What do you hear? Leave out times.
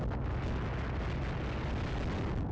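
Heavy wind buffeting the microphone of a moving motorbike, with the engine running steadily underneath.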